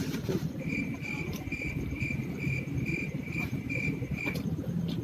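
A cricket chirping in an even series of short pulses, between two and three a second, starting about half a second in and stopping shortly before the end.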